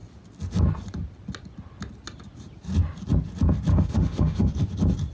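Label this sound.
carving saw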